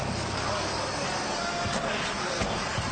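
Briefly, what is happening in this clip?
Loud, steady city street noise: traffic and voices, with car horns sounding now and then.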